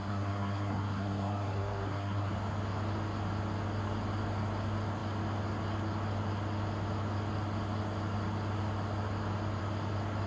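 A steady low hum over a soft hiss.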